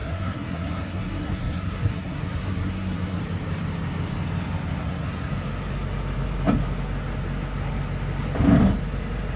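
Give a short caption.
Pickup truck engine idling steadily, growing slightly louder.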